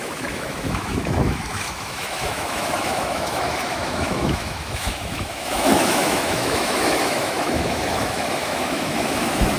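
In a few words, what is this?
ocean waves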